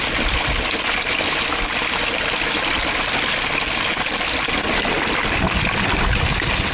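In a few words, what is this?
deep fryer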